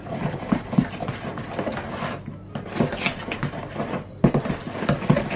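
Wooden spoon stirring thick chocolate brownie batter in a plastic mixing bowl: a quick, irregular run of knocks and scrapes against the bowl, with a short lull about two and a half seconds in.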